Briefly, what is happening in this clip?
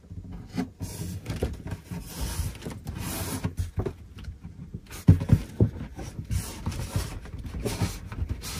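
Rubbing and scuffing with a few light knocks as a corner-trim shelf support, backed with double-sided mounting tape, is pressed onto a closet wall.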